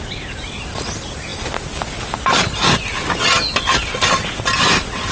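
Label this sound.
shovel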